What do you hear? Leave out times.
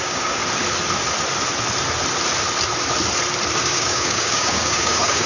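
Steady rush of flowing floodwater, an even unbroken noise.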